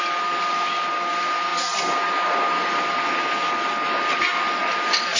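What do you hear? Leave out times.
Steady machinery running with two steady whining tones, from a robot-fed die-forging hammer cell.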